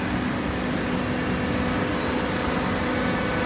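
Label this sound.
baler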